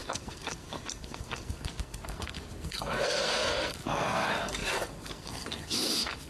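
Close-miked mouth sounds of someone eating ghost pepper noodles: small wet chewing clicks, then a long breathy exhale about halfway through and a short sharp breath near the end, blowing out against the chilli heat.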